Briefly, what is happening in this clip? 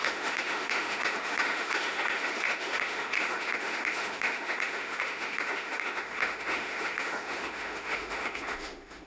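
Audience applauding.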